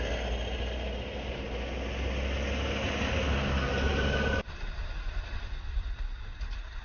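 Jeep engine and road noise, heard from a vehicle driving on a rough dirt road: a steady low rumble. Just past halfway it cuts abruptly to a quieter, thinner rumble with a few faint rattles.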